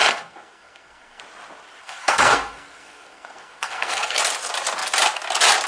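Baking paper crinkling as it is peeled away from the sides of a freshly baked cake, from about four seconds in. Before it, one loud clunk about two and a half seconds in.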